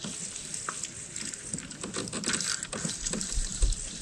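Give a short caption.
A spinning reel being cranked while fighting a hooked fish, with scattered knocks and rustles of handling that grow louder.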